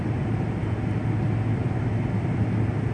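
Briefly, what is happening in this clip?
Jet airliner cabin noise from a window seat over the wing: the engines idling with a steady low hum and hiss while the aircraft waits on the ground.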